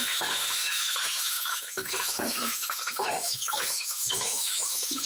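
Raw chicken pieces sizzling in hot oil in a stainless steel pot, with a metal spoon scraping and knocking against the pot as they are stirred. The sizzle is loudest for the first two seconds, after which irregular spoon knocks take over.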